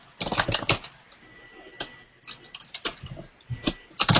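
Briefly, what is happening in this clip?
Typing on a computer keyboard: three short runs of quick key clicks with pauses between them.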